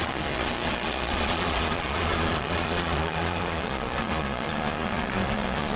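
A motor vehicle's engine running steadily: a low hum under broad outdoor noise, with a droning tone that comes in about two and a half seconds in and fades out near the end.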